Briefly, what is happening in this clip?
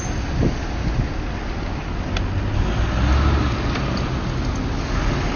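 Road traffic noise heard from a moving bicycle on a cycle path: cars passing on the road alongside, over a steady low rumble.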